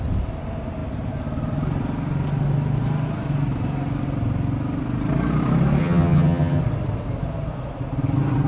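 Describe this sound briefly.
2016 TVS Apache 180's single-cylinder engine revving up and down again and again as the motorcycle accelerates and brakes through tight gymkhana turns, its pitch repeatedly climbing and dropping.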